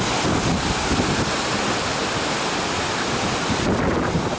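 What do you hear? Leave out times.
Ocean surf breaking and washing up a sandy beach, with wind buffeting the microphone.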